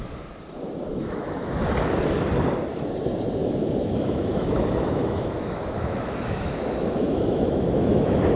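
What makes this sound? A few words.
ocean surf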